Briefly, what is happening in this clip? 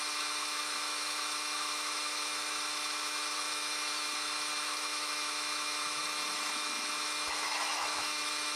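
Steady mechanical hum at a fixed pitch with many overtones, picked up underwater.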